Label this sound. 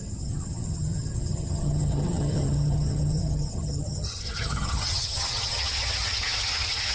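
frying food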